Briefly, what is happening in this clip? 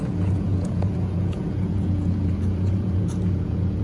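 Two 2021 Ford F-150 Raptors' twin-turbo 3.5-litre V6 engines idling at their dual exhausts, warming up after a cold start.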